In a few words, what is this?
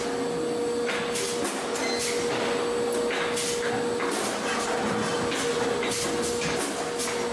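packing machine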